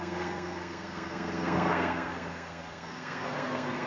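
Small light aircraft flying overhead, its engine drone swelling to a peak about two seconds in and then fading.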